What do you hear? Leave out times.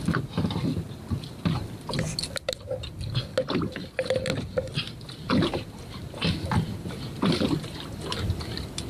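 Water sloshing and slapping against the hull of a small boat, with irregular knocks and clicks.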